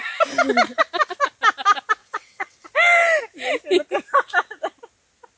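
Two women laughing hard in quick, broken bursts, with one drawn-out high-pitched note of laughter about two and a half seconds in.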